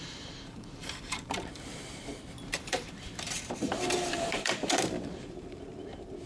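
Tennis string being pulled and tensioned on a racquet stringing machine: scattered clicks and snaps of string and machine parts. They are loudest in a quick cluster about four to five seconds in, with a short whine at the same moment.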